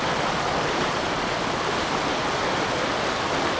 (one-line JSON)
{"title": "柳川, West Dist., Taichung City - Flow sound", "date": "2016-09-06 14:55:00", "description": "The sound of the river, Flow sound\nZoom H2n MS+XY", "latitude": "24.14", "longitude": "120.67", "altitude": "77", "timezone": "Asia/Taipei"}